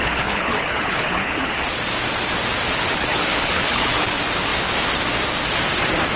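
Shortwave receiver in AM mode giving out steady hiss and static, with no programme audible through the noise. About one and a half seconds in, the hiss widens and brightens as the receiver is retuned from 6215 kHz to 6225 kHz.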